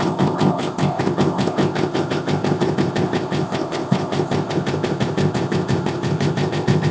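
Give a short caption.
CNY E900 computerised embroidery machine stitching a design.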